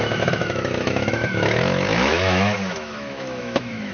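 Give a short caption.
Trials motorcycle engine revving and blipping at low speed, the revs rising and falling again and again, with sharp clatter and knocks from the bike working over rocks and roots.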